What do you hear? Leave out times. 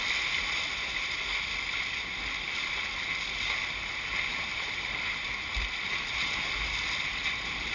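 Water rushing past the hulls of a Hobie 21SE catamaran under sail, a steady hiss, with wind buffeting the microphone in a few low thumps.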